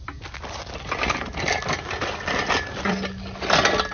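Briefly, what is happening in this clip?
Engine stand holding a stripped-down Hyundai Veloster engine being pushed and turned around by hand.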